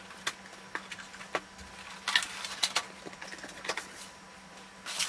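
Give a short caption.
Cardboard figure box and clear plastic blister tray being handled and opened.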